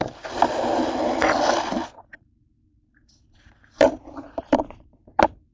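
Handling noise from the camera being moved on a kitchen countertop: a scraping noise for about two seconds, then three sharp knocks about three and a half to five and a half seconds in.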